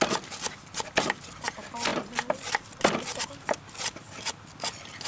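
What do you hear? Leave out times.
Two kitchen knives slicing lemongrass stalks into thin rounds on a thick wooden chopping board.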